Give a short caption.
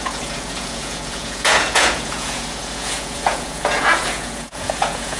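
Paneer being stirred into a simmering tomato gravy in a non-stick pan: a steady low sizzle, with a spatula scraping and tapping the pan.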